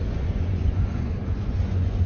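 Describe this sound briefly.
Canadian National double-stack intermodal freight train, container well cars rolling steadily past: a continuous low rumble of steel wheels on rail, broken by a few sharp clanks.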